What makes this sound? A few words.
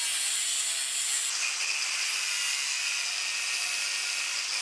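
angle grinder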